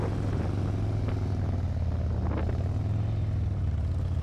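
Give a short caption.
Harley-Davidson touring motorcycle V-twin engines running at low speed with a steady low throb.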